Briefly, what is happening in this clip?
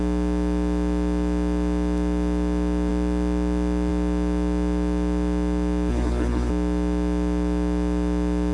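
Steady electrical mains hum with many evenly spaced overtones, the only sound present.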